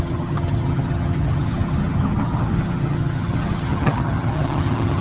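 Infiniti G37x's 3.7-litre V6 idling steadily through its twin exhausts, with a couple of light clicks near the end.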